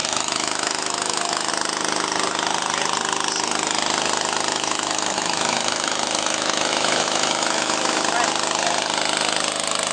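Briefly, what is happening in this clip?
An engine running steadily at a constant speed.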